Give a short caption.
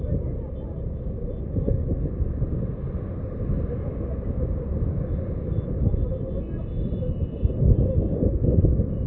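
Car horn sounding in two long steady blasts.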